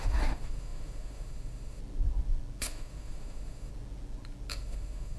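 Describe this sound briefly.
Scattered small clicks and taps of a metal travel watercolor brush being handled and its metal cap pulled off.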